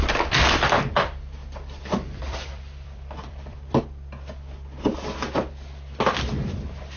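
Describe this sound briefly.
Hands working at a workbench: two longer stretches of rustling and crinkling, with several sharp knocks of things being picked up and set down.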